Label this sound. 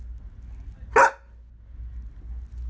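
dog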